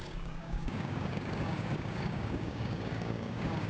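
A road vehicle passing close by, a loud steady rumble that starts suddenly about a second in.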